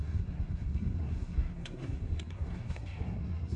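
Room tone of a hall: a steady low rumble with a few faint clicks between about one and a half and three seconds in.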